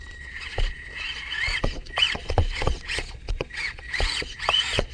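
Losi Micro 1:24 rock crawler's small electric motor and gears whining in short bursts, the pitch rising and falling with the throttle, as it crawls over rocks. Sharp clicks and knocks of the tyres and chassis against the stones come in between.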